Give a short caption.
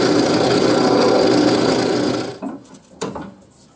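Sandpaper rubbed back and forth by hand over a wooden knife handle.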